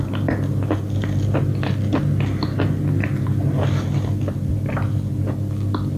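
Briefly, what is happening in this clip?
Close-up crunching and chewing of a white chalky block dipped in chocolate paste: many crisp bites and chews in quick irregular succession over a steady low hum.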